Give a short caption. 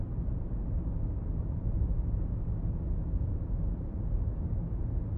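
Steady low rumble of a car on the move: road, tyre and engine noise picked up by a dashcam.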